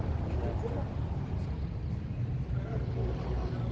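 A motor vehicle engine running steadily, a continuous low rumble, with indistinct voices in the background.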